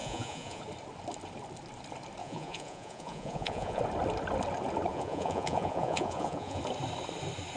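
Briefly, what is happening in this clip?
Scuba regulator breathing underwater.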